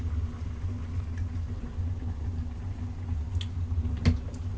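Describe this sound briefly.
Chopsticks tapping and scraping a small tin of spicy tuna as it is emptied into a pot of ramyeon. Scattered sharp clicks.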